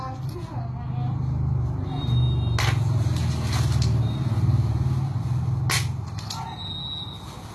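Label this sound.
stones clinking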